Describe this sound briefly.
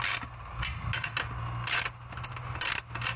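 Irregular sharp metallic clicks and clinks from a ratchet wrench and steel hardware as the latch is bolted onto a galvanized chain link gate frame.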